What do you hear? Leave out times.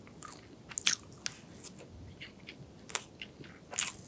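Close-miked chewing of soft chocolate cake with cream, with many sharp wet mouth clicks and smacks throughout.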